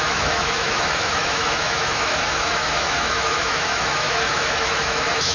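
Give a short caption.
Sawmill band saw and log carriage running with a steady rushing machine noise while a log is sawn into boards.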